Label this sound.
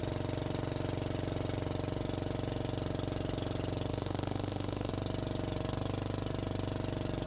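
boat engine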